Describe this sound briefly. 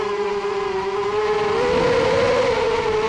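Mini racing quadcopter's brushless motors and propellers whining in flight, one buzzing tone that rises and dips as the throttle changes. It is picked up by the onboard camera and carried over the analog video link.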